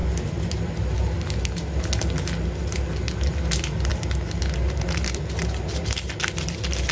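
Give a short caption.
Noodle soup boiling in a pot on a gas stove: steady bubbling and crackling over a constant low rumble from the burner.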